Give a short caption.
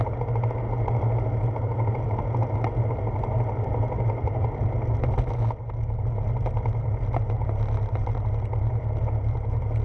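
Steady low rumble of wind buffeting and riding vibration on a handlebar-mounted GoPro Hero 4 on a moving bicycle, with many small clicks and rattles throughout.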